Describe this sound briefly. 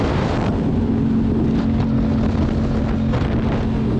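Yamaha MT-07's parallel-twin engine running at a steady highway cruise, its note shifting slightly mid-way, under heavy wind rush on the microphone.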